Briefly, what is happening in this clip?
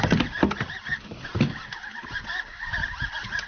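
Baitcasting reel being cranked while fighting a hooked fish.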